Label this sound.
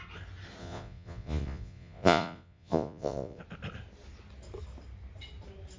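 thrown object impact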